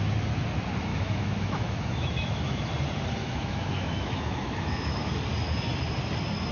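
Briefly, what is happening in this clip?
Steady city road traffic: engines and tyres running with a low hum, with no single vehicle standing out.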